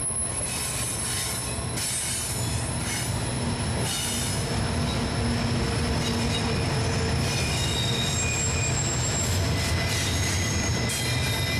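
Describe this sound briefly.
Norfolk Southern double-stack intermodal train passing close by, led by a GE Dash 9-40CW diesel locomotive: deep diesel rumble as the locomotives go by, giving way to the rumble of wheels on rail under the stack cars. High-pitched wheel flange squeal from the tight curve runs over it.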